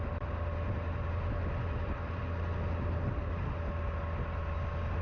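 Truck engine running steadily, heard from inside the cab: a constant low hum with a faint steady whine over it.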